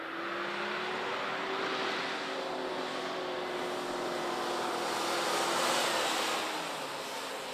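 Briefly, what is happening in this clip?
A 4x4 SUV's engine revving as it drives over sand dunes.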